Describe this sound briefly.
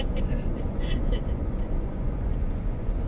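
Steady low rumble of road and engine noise inside a moving car's cabin while cruising on an open highway.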